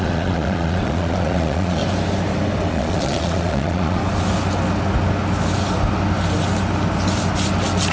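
A steady low machine hum, like an engine or motor running. A few faint short scratchy clicks come near the end.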